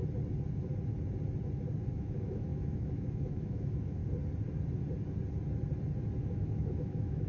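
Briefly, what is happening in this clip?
Jet airliner cabin noise: the engines and the air rushing past the fuselage make a steady low rumble, heard from a window seat as the plane climbs out after takeoff.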